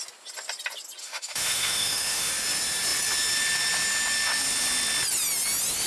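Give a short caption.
Electric bench planer-thicknesser running with a high whine, its note dipping and recovering several times as pallet-wood paddle blanks are fed through and cut.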